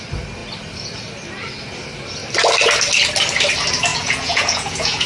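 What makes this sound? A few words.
water splashing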